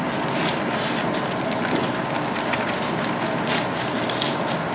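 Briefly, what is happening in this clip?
Room tone in a hushed hall of seated people.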